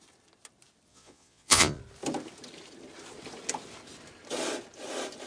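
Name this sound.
pouring fluid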